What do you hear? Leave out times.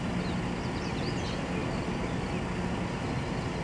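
A steady low hum.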